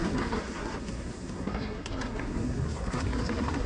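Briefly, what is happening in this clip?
Specialized S-Works Enduro mountain bike descending a dirt trail: tyres rolling over dirt and rocks, the bike rattling and clattering over bumps, with wind on the camera microphone throughout.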